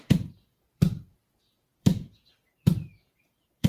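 Wheat being pounded by hand to hull it: five heavy, dull thuds in an uneven rhythm, about one a second.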